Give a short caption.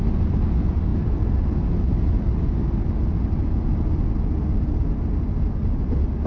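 Steady road and wind noise inside a Ford Mustang's cabin at highway speed, a low rumble throughout.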